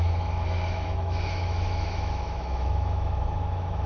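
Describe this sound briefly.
Steady low mechanical hum with fainter steady tones above it, unchanging throughout.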